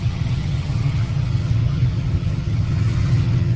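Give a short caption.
Car driving, with a steady low engine hum and road noise.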